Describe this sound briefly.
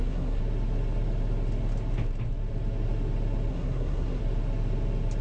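Telehandler's diesel engine running steadily, heard from inside the cab.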